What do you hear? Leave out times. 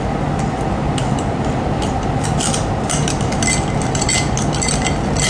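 Wire whisk beating whipping cream into a cream cheese mixture in a glass bowl.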